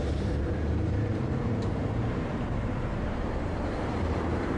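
Steady rush of riding noise from a Super73 Z1 electric bike under way: wind over the body-worn camera's microphone and tyre noise on the road.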